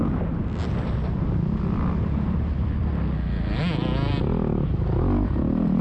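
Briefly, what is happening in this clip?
Motocross dirt bike engine being ridden hard, its revs rising and falling with throttle and gear changes.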